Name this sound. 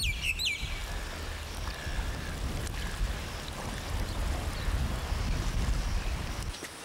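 bird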